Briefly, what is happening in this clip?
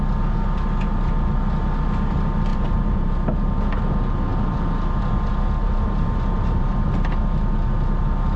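Crab boat's engine running steadily, a constant low drone with a steady whine over it, and scattered knocks and rattles as a crab trap is handled on deck.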